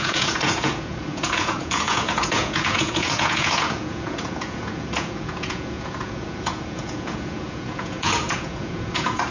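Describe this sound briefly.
Typing on a computer keyboard: scattered single keystrokes.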